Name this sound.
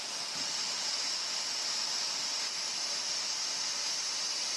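CNC router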